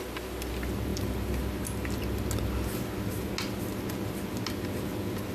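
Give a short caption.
Small screwdriver tightening screws that fix a robot servo motor into a plastic leg housing.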